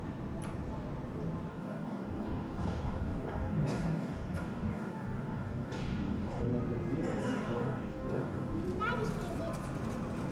mainz, templerstraße: hotel - the city, the country & me: hotel foyer
the city, the country & me: may 7, 2016